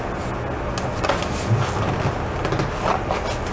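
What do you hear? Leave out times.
Paper templates rubbing and sliding on a steel welding table.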